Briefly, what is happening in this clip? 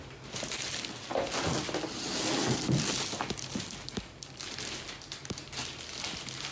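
Clear plastic wrap crinkling and rustling as a wrapped cardboard box is handled and slid out of a cardboard shipping carton, with a few dull thumps of cardboard.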